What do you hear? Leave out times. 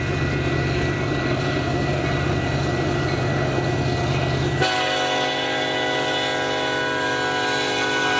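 Union Pacific diesel freight locomotives' multi-note air horn blowing the grade-crossing signal.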